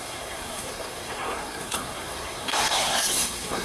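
Low hiss with a single sharp click about two seconds in, then a metal pan and serving spoon clattering and scraping as pasta is worked in the pan.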